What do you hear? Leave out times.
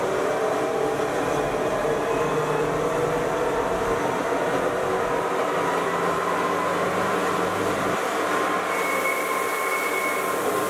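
Electric rack-railway train of the Gornergrat Bahn running uphill, heard from inside at the front: a steady mechanical hum and whine over rumbling wheel and rail noise.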